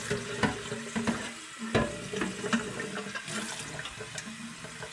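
Tap water running into and over the stainless steel tank of a gravity water filter as it is rinsed under a kitchen faucet, with scattered knocks of the metal tank, the sharpest about two seconds in.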